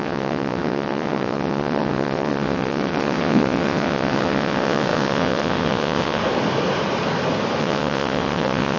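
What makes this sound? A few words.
dam spillway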